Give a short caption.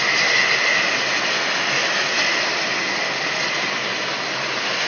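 Sikorsky UH-60 Black Hawk helicopter running on the ground with its rotor turning.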